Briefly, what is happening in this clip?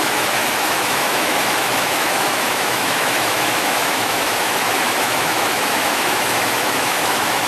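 Rain pouring down steadily, an even rushing hiss that does not let up.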